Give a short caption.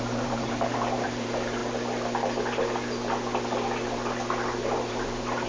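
Electrolux 13 kg washing machine running.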